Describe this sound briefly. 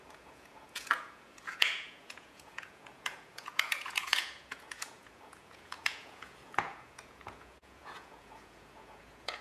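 Scattered sharp clicks and short metallic clatters from a Werramatic 35mm camera being worked with its back off: shutter releases and film-advance clicks as the newly loaded film is wound on a few frames.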